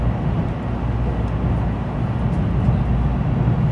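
Tokaido Shinkansen Kodama train running, heard from inside the passenger car: a steady low rumble of the running gear with no separate events.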